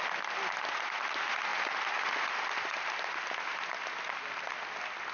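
Tennis arena crowd applauding: many hands clapping, dense at first and thinning out toward the end.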